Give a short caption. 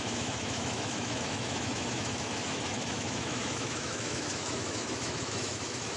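Rice harvesting machine running steadily under load, a loud, even mechanical noise from its engine and threshing works.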